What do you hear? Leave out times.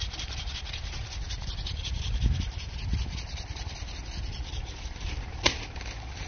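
Rustling and rubbing noise over a low wind rumble, with a few sharp clicks.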